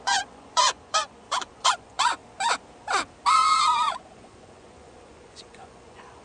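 Coyote yipping: a quick run of about eight short yips, each sliding down in pitch, then a longer wavering howl that stops a little over three and a half seconds in.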